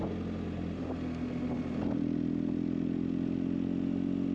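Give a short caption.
Motorcycle engine running under way, its note changing in steps several times as the bike is ridden.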